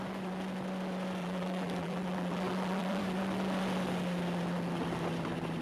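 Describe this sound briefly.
1985 Toyota Corolla GT-S AE86's 16-valve 4A-GE four-cylinder heard from inside the cabin, held at high revs under load.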